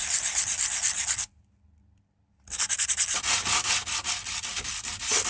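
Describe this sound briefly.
Sandpaper rubbed by hand over metal parts, in quick back-and-forth scratchy strokes.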